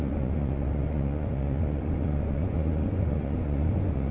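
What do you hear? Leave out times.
Steady low rumble of a Toyota HiAce Premio shuttle van's diesel engine and tyres on the road, heard from inside the cabin.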